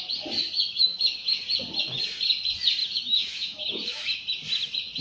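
A brood of week-old Brahma chicks peeping non-stop, many short high chirps overlapping.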